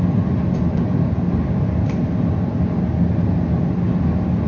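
A steady low hum runs throughout, with a few faint short clicks about one and two seconds in.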